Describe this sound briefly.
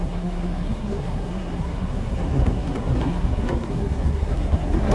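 Car driving slowly: a steady low engine hum and road rumble.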